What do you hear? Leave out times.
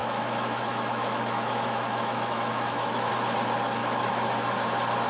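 Metal lathe running steadily while a boring bar cuts inside the spinning turbocharger compressor housing, boring it out to fit a larger billet compressor wheel.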